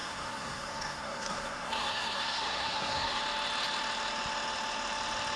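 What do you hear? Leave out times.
Electric train in a railway station.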